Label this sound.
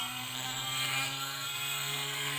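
disc sander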